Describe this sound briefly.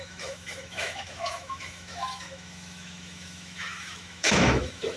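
Hand work on a ceiling cornice moulding.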